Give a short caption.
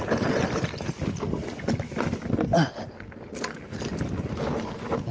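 Mountain bike (a Zerode Taniwha) rolling slowly over loose slate scree: tyres crunching on the shale, with stones clattering and knocking against the bike in quick irregular clicks.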